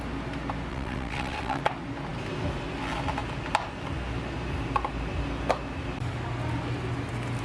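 Clear plastic dome lids pressed onto plastic iced-drink cups, making several sharp snapping clicks over a steady low machine hum.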